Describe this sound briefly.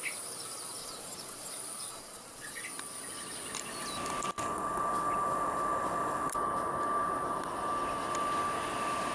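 Steady high-pitched insect buzz with a few faint short chirps.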